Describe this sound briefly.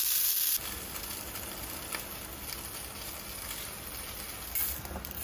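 King oyster mushrooms sizzling in oil in a small rectangular tamagoyaki pan.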